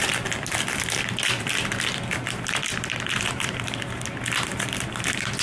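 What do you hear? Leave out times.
A sealed clear plastic bandage packet crinkling and crackling in irregular bursts as fingers pinch, twist and pull at it, trying to tear it open. A faint steady hum sits underneath.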